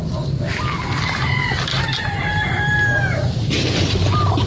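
A rooster crowing once, a long stepped call lasting about two and a half seconds, starting just under a second in. A sharp click sounds near the middle, over a steady low rumble.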